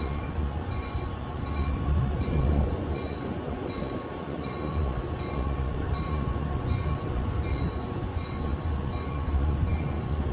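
Stationary Metra commuter train with its EMD F40PHM-3 diesel locomotive running: a steady low rumble and hum, with short high ringing tones repeating on and off.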